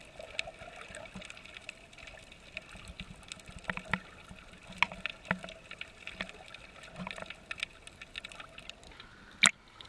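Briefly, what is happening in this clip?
Sea water sloshing and gurgling around a camera as it dips under and comes back up at the surface, with scattered knocks and splashes and a faint steady hum underneath.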